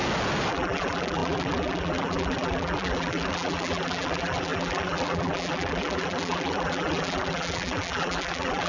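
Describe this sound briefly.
Loud, steady wind rush over the microphone of a motorcycle riding at speed, a Bajaj Pulsar 180; the wind covers almost everything else.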